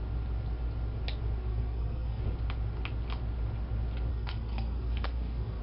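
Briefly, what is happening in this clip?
Skunk crunching dry cat food kibble: a scattered series of short, crisp crunches, about seven, over a steady low hum.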